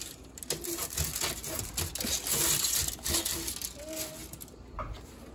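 Aluminium foil crinkling and rustling as oiled potatoes are rolled in salt on a foil-lined baking sheet, with many small taps and clicks; it is busiest around the middle and dies down near the end.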